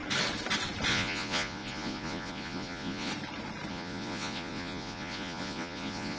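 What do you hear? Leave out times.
A stainless-steel pot of guava leaves simmering on a gas stove, with a steady faint hiss.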